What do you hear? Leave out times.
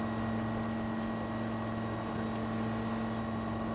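Light aircraft's piston engine and propeller heard from inside the cockpit.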